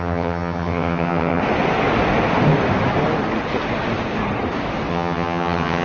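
Sea waves washing onto the shore in slow swells, with wind buffeting the microphone.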